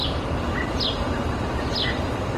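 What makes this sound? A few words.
bird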